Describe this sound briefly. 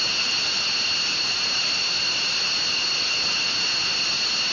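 F-15E Strike Eagle's twin turbofan engines running at ground idle.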